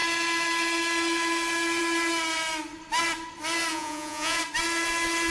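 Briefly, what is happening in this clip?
Norfolk & Western 'hooter' single-note steam whistle blowing.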